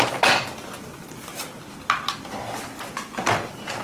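Light clicks and knocks from the plastic and foam parts of an RC glider being handled on a workbench. The sharpest comes about half a second in, followed by a few softer scattered clicks.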